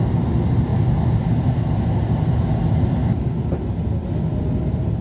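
Steady low rumble of Boeing 777 cabin noise on approach: engine and airflow noise heard from a window seat over the wing. The higher hiss drops away abruptly about three seconds in.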